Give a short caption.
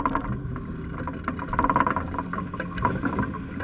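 Motorboat engine running steadily with water washing past the hull.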